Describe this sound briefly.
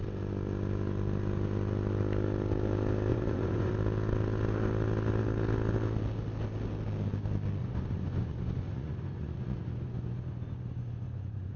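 Yamaha 155 cc single-cylinder motorcycle engine with a loud aftermarket full-system exhaust, running at cruising speed while riding.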